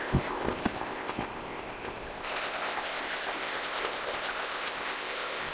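Small stream running and splashing over rocks, with a few light knocks early on. About two and a half seconds in the rushing steps up abruptly and then stays steady.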